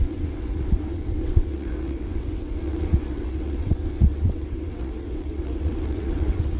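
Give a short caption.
Airliner cabin noise while taxiing after landing: a steady engine hum and low rumble, with irregular low bumps.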